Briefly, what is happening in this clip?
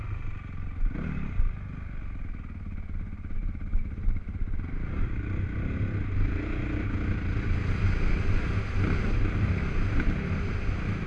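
Honda CRF450 dirt bike's single-cylinder four-stroke engine revving and pulling under load as the bike is ridden over rough desert ground, heard from a helmet-mounted camera.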